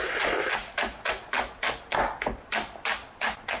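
Chef's knife slicing shallots on a wooden end-grain chopping board: even knife taps, about three or four a second.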